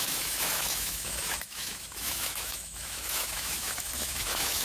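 Footsteps and rustling as someone pushes through ferns and dense undergrowth, with a few sharp snaps of twigs or dry leaves underfoot.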